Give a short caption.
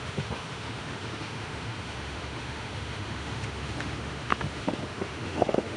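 Steady street ambience: a low rumble of traffic and wind on the microphone.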